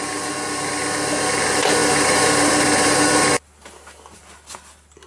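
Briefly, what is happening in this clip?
Proxxon FF 230 mini milling machine's spindle motor running steadily with a twist drill in the chuck, growing slightly louder.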